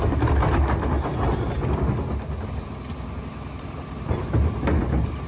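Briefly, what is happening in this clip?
Rear-loading garbage truck at work: the diesel engine runs and revs up as the hydraulic cart tippers and packer operate, with repeated clanks of carts and metal against the hopper.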